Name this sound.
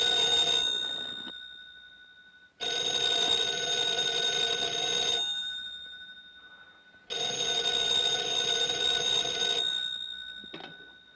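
telephone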